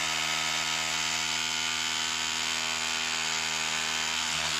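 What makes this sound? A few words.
power tool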